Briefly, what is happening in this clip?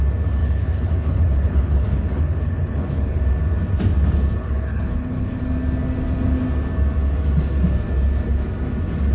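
Thyristor-controlled ASEA M31 articulated tram running along the track, heard from inside the passenger cabin: a steady low rumble of wheels on rail, with a faint electric traction-motor hum that comes and goes.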